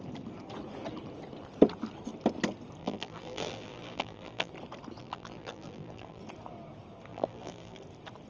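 Golden retriever eating soft wet food from a stainless steel bowl: irregular wet smacks of licking and chewing with sharp clicks against the metal, thinning out near the end.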